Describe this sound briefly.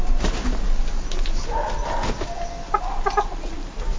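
Hens clucking: a few drawn-out calls rising in pitch.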